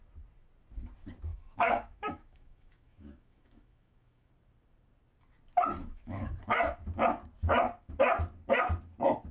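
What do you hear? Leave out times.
Vizsla dog barking.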